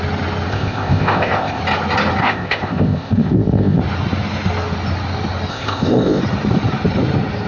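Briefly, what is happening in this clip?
Diesel engines of a Hitachi excavator and dump trucks running steadily, with several bursts of clattering and knocking as buckets of soil and rock are dropped into a steel dump-truck bed.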